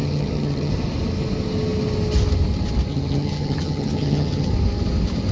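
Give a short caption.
Jet airliner cabin noise on final approach: the steady drone and whine of the engines and airflow.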